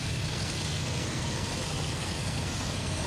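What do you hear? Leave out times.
Norfolk Southern diesel locomotives hauling a loaded ballast train upgrade: a steady low engine drone.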